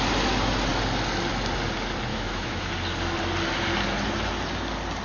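A motor vehicle driving past close by on the street: a steady rush of engine and tyre noise that starts suddenly and slowly fades.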